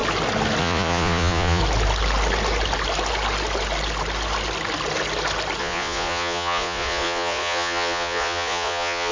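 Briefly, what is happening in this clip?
Water rushing and splashing steadily down a narrow concrete channel and through a tyre-built vortex basin set in the flow.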